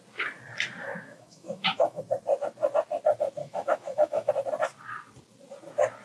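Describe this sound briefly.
Pencil shading on paper.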